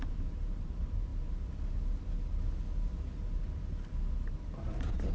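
Steady low rumble of room and sound-system noise with a faint steady hum, a couple of faint clicks, and a brief bit of voice near the end.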